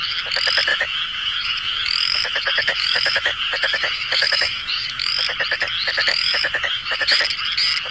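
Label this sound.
sound effect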